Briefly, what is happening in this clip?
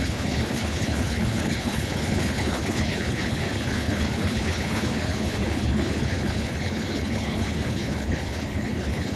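Freight train of tank cars and covered hopper cars rolling past at close range: steel wheels running steadily on the rails with clatter over the rail joints.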